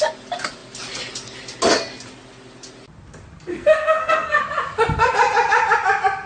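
A few faint clicks and one sharper knock, then from about four seconds in a person laughing, high-pitched and in quick repeated pulses.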